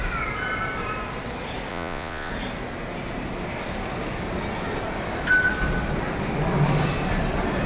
in the MRT Station, Sony PCM D50 + Soundman OKM II